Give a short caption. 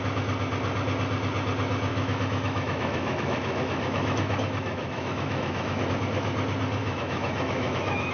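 Old backhoe's engine running steadily with a deep, even hum.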